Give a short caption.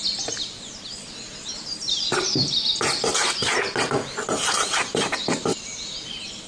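Small birds chirping throughout, in short falling calls.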